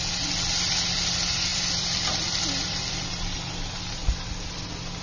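Oil sizzling in a hot pan as roughly sliced tomatoes go into fried onion and ginger-garlic paste; the sizzle is strongest in the first few seconds and slowly eases. A single soft knock about four seconds in.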